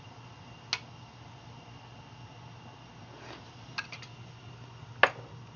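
Kitchen dishes and utensils being handled: a light clink about a second in, a couple of small clicks around four seconds, and a sharper clink about five seconds in, over a steady low hum.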